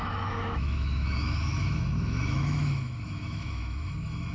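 V8 SUV engines revving hard under load, a Mercedes-AMG G63 and a Hummer H1 straining against each other on a tow strap in a tug of war. The revs climb about two seconds in and ease off near three seconds.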